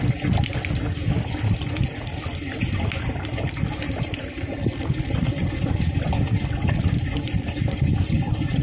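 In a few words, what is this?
pouring water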